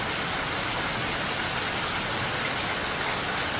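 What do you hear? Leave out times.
Steady rain falling, a constant even hiss that neither builds nor eases.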